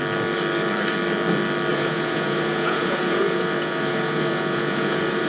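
Steady electrical hum over a faint even hiss, with no distinct events.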